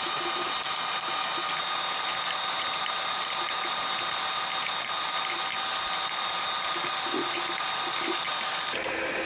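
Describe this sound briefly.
Scattered small clicks and ticks from soldering potentiometers onto a circuit board and handling tools at the bench, over a steady hum and hiss.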